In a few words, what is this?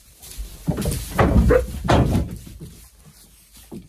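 farm animals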